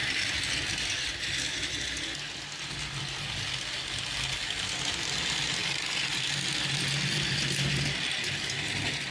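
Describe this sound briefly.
Battery-powered toy train running on plastic track.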